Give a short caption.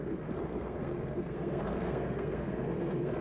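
Steady rush of wind on the microphone mixed with the tyre rumble of a track bicycle riding at race speed. It runs unbroken, its loudness rising and falling a little.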